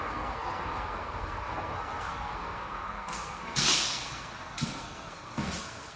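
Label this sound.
room noise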